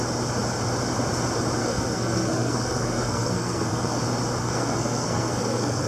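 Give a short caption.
Steady hum of running aquarium equipment with an even hiss of circulating water, unchanging throughout.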